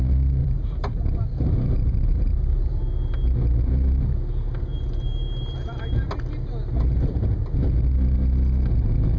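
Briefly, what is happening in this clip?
Jeep Cherokee XJ engine running at low revs as it crawls over a rutted, rocky dirt trail, a steady low rumble with occasional knocks.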